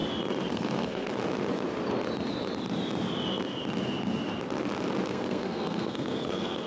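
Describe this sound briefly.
Fireworks display: a steady stream of bangs and crackles from bursting shells.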